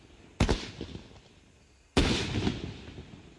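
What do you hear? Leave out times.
Black Cat Fat Cat 15-shot, 500-gram consumer firework cake firing shot after shot.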